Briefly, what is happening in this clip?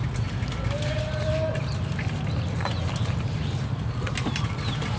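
Hands rubbing seasoning into raw whole chickens in a stainless steel bowl, with wet handling noises and occasional sharp clicks against the metal, over a steady low hum.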